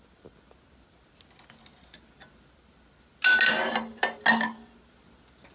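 A thick steel motor mounting plate set down on the lathe's steel bed: a sharp metallic clank about three seconds in, then two lighter clinks, each ringing briefly.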